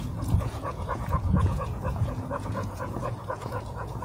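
An American Staffordshire Terrier panting hard and fast, about four breaths a second, worked up after a short run on the leash.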